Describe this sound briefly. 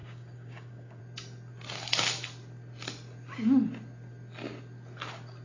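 Close-up eating sounds: crisp bites into raw vegetables and a crunchy cracker, with chewing between.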